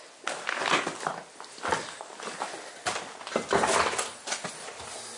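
Footsteps and shuffling, a few irregular scuffs and knocks, the loudest about one second and about three and a half seconds in.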